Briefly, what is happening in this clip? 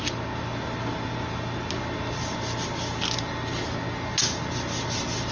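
Masking tape being torn off the roll in a few short rasps and rubbed down by hand, with two sharp clicks in between, over a steady low hum.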